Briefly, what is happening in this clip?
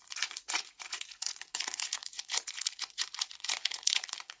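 A plastic bag of orange slime crinkling and rustling as it is handled and squeezed.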